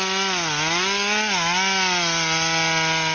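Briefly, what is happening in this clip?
Stihl MS 192 T two-stroke top-handle chainsaw revving up and cutting through a log, its engine note dipping each time the chain bites into the wood.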